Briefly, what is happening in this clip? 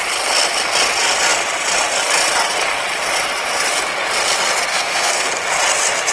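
A turning gouge cutting a spinning green-wood spindle on a treadle lathe: a steady, rough shaving hiss as the tool takes the wood down.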